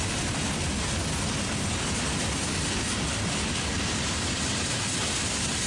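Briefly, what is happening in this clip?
Freight train of boxcars and covered hoppers rolling past close by: a steady, unbroken noise of steel wheels running on the rails, strongest in the low range.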